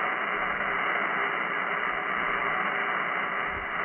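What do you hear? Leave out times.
Power line noise received on the 20 meter band and played through a Yaesu FTDX101 HF transceiver's speaker.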